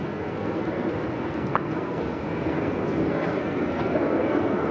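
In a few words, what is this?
tram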